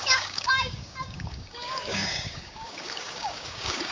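Water splashing in a shallow, running stream, with a small child's high voice calling out briefly a few times in the first two seconds.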